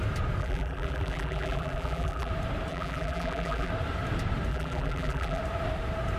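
Wind rushing over a handlebar-mounted action camera's microphone as a bicycle on thick knobby tyres rolls fast down asphalt, with a steady hum from the rolling tyres and a light regular tick.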